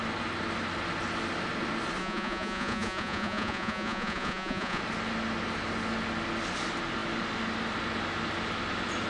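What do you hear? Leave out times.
Steady running hum and rumble of a vehicle, with several constant drone tones over an even noise and no change in level.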